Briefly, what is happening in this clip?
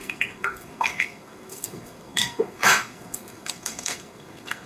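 Eggs being cracked open over a stainless steel stand-mixer bowl: a series of sharp cracks and clicks.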